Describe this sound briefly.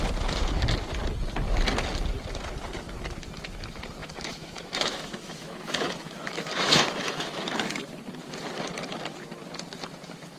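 Camouflage tarp rustling and crinkling as it is handled.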